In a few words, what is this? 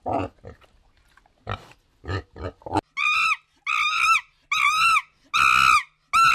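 warthog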